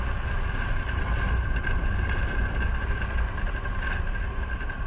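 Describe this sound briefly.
Motorcycle engine running while riding, with wind rushing over the microphone.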